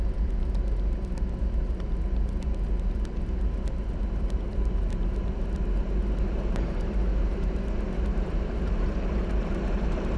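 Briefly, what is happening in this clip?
A steady, unchanging low rumbling noise, heaviest in the deep bass, with a faint constant tone above it.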